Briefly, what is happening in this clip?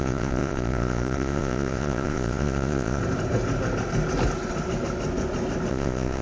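Boat engine idling steadily, an even mechanical drone with a fine regular pulse.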